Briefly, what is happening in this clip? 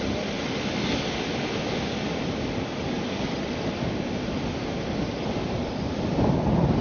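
Car driving slowly.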